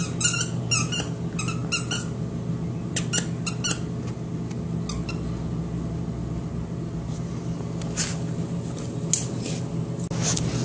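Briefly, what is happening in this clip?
Squeaky dog toy being chewed by a Labrador.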